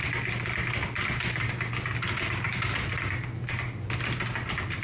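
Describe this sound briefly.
Fast, continuous typing on a 'lipstick' mechanical keyboard with round typewriter-style keycaps: a dense stream of key clicks, broken only by a couple of brief pauses.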